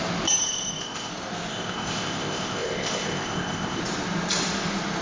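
Automatic top-and-side labeling machine for stemmed wine glasses running: conveyor and drive motors give a steady hum and clatter. A sharp click with a brief ring about half a second in, and a smaller click near the end.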